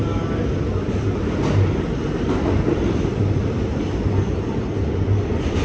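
Kawasaki R211 subway train running at speed, heard from inside the car: a steady low rumble of wheels and motors, with a low hum that swells and fades.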